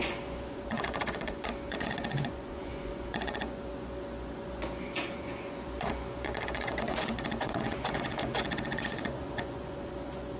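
Metal knitting needles clicking as stitches are worked, in quick runs of fine clicks with short pauses and a few sharper single clicks, over a faint steady hum.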